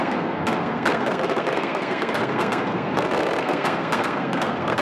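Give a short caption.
Mascletà firecrackers going off in a dense, unbroken barrage of loud bangs, so close together that they run into one continuous rattle with no pauses.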